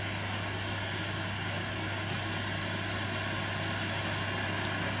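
Steady low mains hum with a faint hiss from a 1966 Philco valve television switched on and warming up, its filaments lit.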